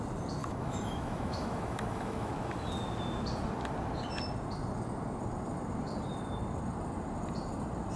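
Steady outdoor background noise with faint, brief bird chirps scattered through it, and two sharp clicks about a half and one and a half seconds in.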